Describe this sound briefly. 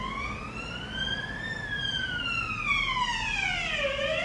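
Emergency vehicle siren wailing.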